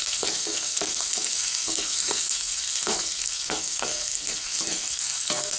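Onions, dried red chillies and freshly added curry leaves sizzling in hot oil in a nonstick kadai, with a steady hiss. A wooden spatula stirs them, giving frequent short scrapes and taps against the pan.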